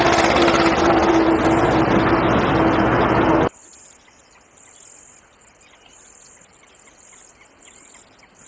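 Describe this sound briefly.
An engine running steadily and loudly with a low hum.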